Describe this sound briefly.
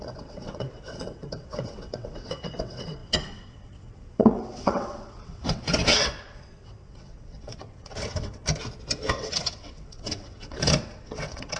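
Metal trim and spring clips of an old 1984 recessed can light being worked loose and pulled down from the ceiling: repeated clinks, clicks and metal scraping, with a few louder knocks.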